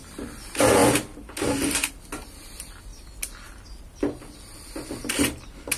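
Cordless drill-driver running in short bursts as it drives Phillips screws into a sheet-metal appliance casing. The longest and loudest run is about a second in, another comes just before two seconds, and shorter ones follow near the end.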